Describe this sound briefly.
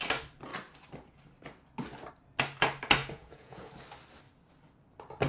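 Irregular clicks, taps and knocks of hockey card boxes and a metal card tin being handled and set down on a glass display counter, some in quick clusters.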